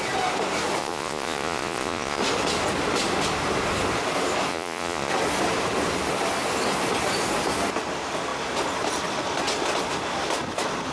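Passenger train running along the track, heard from inside a carriage: a steady rumble and rattle with the wheels clacking irregularly over the rail joints.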